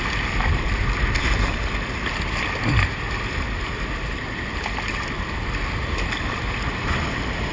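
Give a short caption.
River water rushing and splashing around a whitewater kayak in a rapid.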